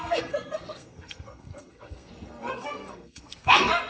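Small fluffy dog making playful barks and whines as it grabs at a person's hair, with a loud call near the end. A person's voice is mixed in.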